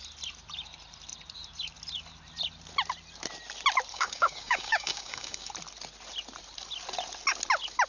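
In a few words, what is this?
birds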